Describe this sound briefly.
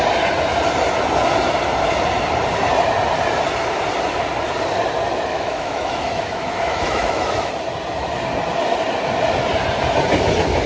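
A freight train hauled by a Newag Dragon 2 (E6ACTa) electric locomotive rolls past, its wagons clattering over the rail joints.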